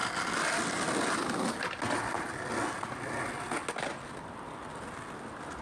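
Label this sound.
skateboard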